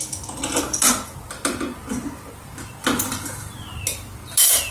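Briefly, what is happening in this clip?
Small metallic clicks and clinks of hand tools on copper wire and an outlet's terminal screws as the wires are bent around the screws, scattered and irregular.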